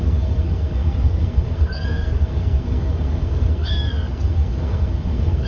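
Young kittens mewing: three short, high-pitched mews about two seconds apart, each rising then falling slightly, over a steady low rumble.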